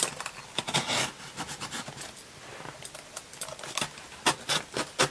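Utility knife blade scraping and slicing along the packing-tape seam of a cardboard box, in short, faint scratchy strokes with a pause in the middle.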